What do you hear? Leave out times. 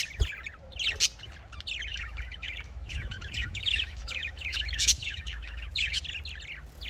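Several budgerigars chirping and chattering continuously in quick short notes, with the occasional harsher squawk.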